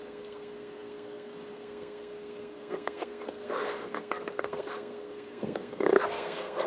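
A steady faint hum, joined from about three seconds in by a run of sharp clicks and short rustles, with a louder rustle about six seconds in.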